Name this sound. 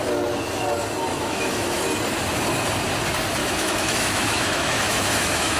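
freight train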